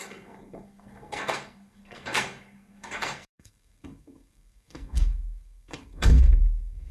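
Door deadbolts being unlocked one after another: four short rasping clicks, with a steady low hum under them that stops after the fourth, then heavier low thumps from the door in the second half, the loudest one about six seconds in.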